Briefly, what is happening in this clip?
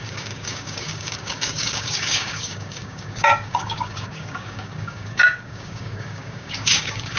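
Water poured into a steel kadhai, splashing and trickling in two pours.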